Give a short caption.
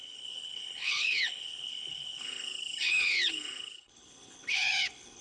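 Owl calls played as a soundtrack.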